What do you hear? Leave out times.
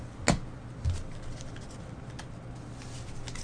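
Baseball trading cards being handled and slid against each other.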